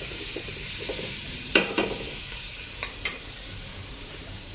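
Chopped onion, ginger, chili and garlic sizzling in hot oil in an aluminium pot as they are stirred, a steady frying hiss. A sharp clack about two seconds in and two lighter clicks about a second later.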